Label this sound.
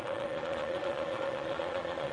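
milling machine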